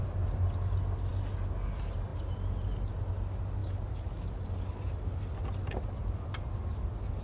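A shovel digging into gravel and mud in shallow water, with a few sharp scrapes and knocks in the second half, over a steady low rumble.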